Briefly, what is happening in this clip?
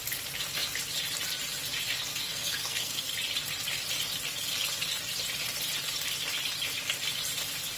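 Starch-coated pork rib pieces deep-frying in hot oil in a wok: a steady sizzle full of fine crackles.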